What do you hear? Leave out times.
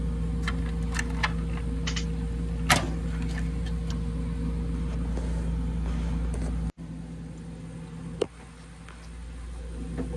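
Steady low machine hum with scattered sharp clicks and clacks of plastic wiring connectors being worked loose from a vending machine's control board.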